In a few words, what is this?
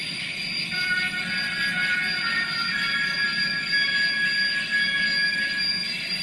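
train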